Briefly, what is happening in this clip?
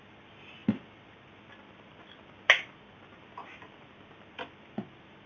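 Scattered light clicks and knocks of small objects handled on a kitchen countertop.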